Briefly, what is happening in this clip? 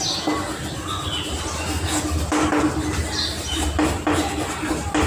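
Chalk knocking and scratching against a chalkboard as words are written: a string of short, sharp taps.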